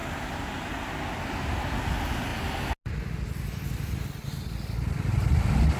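Road traffic, cars passing on a nearby road, as a steady hiss and rumble; after a brief cut, a low, uneven rumble that grows louder near the end.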